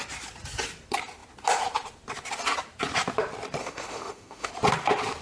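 Small cardboard box being handled and its top flap pulled open: a string of scrapes, rustles and sharp taps, the sharpest about one and a half seconds in and a cluster near the end.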